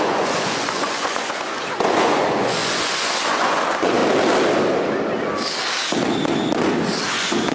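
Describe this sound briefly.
Mascletà firecrackers going off in a dense, continuous barrage.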